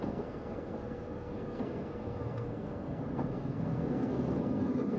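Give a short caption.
Inside a KiHa 75 diesel-hydraulic railcar under way: its diesel engine running with wheels rumbling on the rails and occasional clicks.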